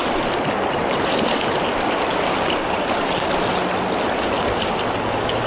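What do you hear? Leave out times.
Steady rushing of a stream's current, with a few faint clicks.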